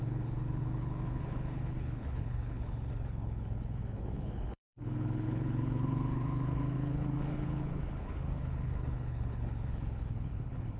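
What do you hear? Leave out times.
Royal Enfield Interceptor 650's parallel-twin engine, breathing through an aftermarket 2-into-1 exhaust, running under way on the road.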